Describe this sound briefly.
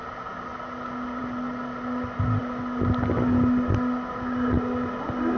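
Dancers' feet landing and stepping on a studio dance floor.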